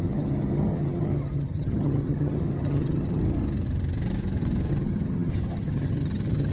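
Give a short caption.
Kawasaki KVF 750 Brute Force ATV's V-twin engine running under load, its pitch rising and falling as the throttle is opened and eased.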